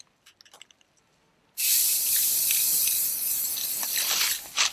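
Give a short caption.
Aerosol spray-paint can spraying: a few faint clicks.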